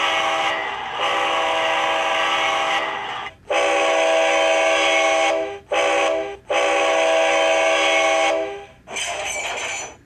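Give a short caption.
Sound decoder in an HO-scale GE Dash 9 diesel model playing through its small speaker.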